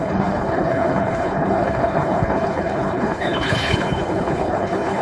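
Croatian Railways electric locomotives rolling slowly through the station: a steady low rumble with a constant hum, and a brief high wheel squeal about three and a half seconds in.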